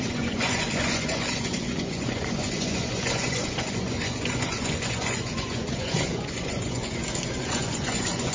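Wire shopping cart pushed across a store floor: its wheels rolling with a steady noise and its metal basket rattling.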